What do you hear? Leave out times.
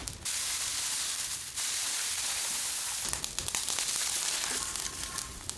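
Dry straw rustling and crunching as it is handled and pushed into the firebox of a wood-fired brick stove, with the fire crackling, many irregular crackles and snaps over a hiss.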